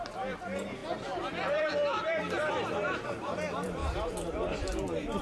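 Men's voices talking and calling out, several overlapping, across an open football pitch.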